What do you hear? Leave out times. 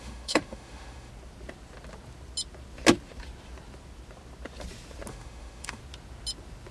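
Scattered small clicks and taps as the head unit's buttons are pressed.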